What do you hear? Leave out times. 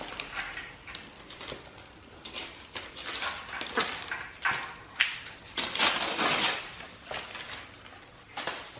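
Wrapping paper being torn and crumpled as a Christmas present is unwrapped, in a series of short rustling bursts.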